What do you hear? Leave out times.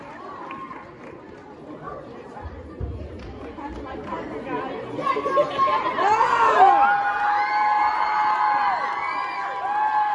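Audience chatter.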